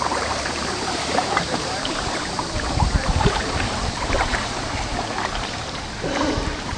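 Canoe paddle strokes dipping and splashing in calm water, with small irregular drips and splashes, and a gust of wind buffeting the microphone about two and a half seconds in.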